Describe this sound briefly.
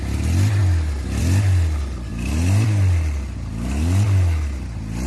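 Shifty 900 motorcycle's Fiat 127 903 cc inline-four engine being revved again and again with the throttle.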